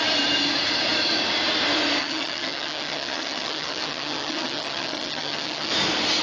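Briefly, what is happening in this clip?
Freight train of autorack cars rolling past close by: the steady, loud noise of steel wheels running on the rails, with a low hum that comes and goes.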